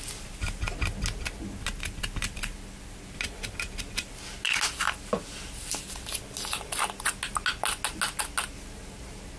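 Small clicks and taps of plastic cosmetic bottles and caps being handled, squeezed and unscrewed over a glass dish, coming in scattered clusters with a faint handling rumble in the first couple of seconds.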